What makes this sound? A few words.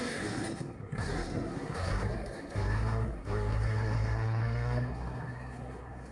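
tractor engine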